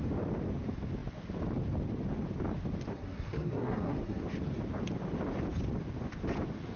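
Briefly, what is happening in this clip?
Wind buffeting the camera's microphone: a steady, loud, low rumble.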